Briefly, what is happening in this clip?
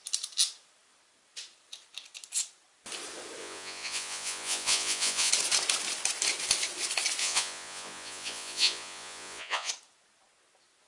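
A screwdriver turning screws out of an old electric drill's metal housing: the bit and threads scrape and grind in three long, gritty stretches, with scattered clicks of metal parts being handled between them.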